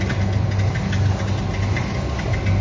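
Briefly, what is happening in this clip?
Steady low mechanical hum.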